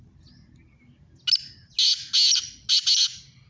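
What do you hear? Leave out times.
Black francolin calling.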